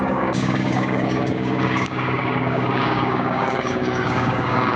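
Helicopter flying overhead: a steady, loud drone of rotor and engine holding an even pitch.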